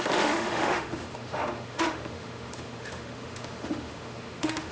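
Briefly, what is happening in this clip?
Fingers stretching and knotting the neck of a large inflated latex balloon: scattered short rubbing and stretching sounds of the rubber, with no pop.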